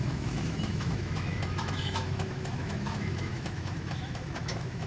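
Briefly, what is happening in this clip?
An engine running steadily with a low, even hum.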